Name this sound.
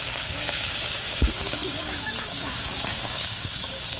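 frying fish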